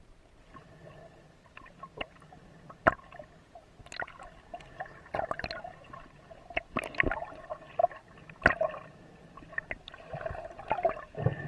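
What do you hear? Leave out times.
Water gurgling and sloshing against a GoPro's waterproof housing, with sharp clicks and knocks at irregular intervals.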